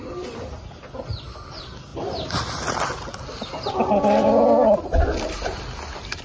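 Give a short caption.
Chickens calling.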